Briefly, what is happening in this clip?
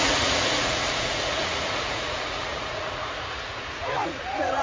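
Steady low drone of jet engines heard from inside an airliner cabin.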